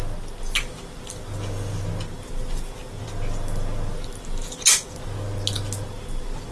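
Boiled lobster shell being cracked and picked apart by hand, with scattered sharp clicks of shell, the loudest about four and a half seconds in, and some chewing. A low hum runs underneath.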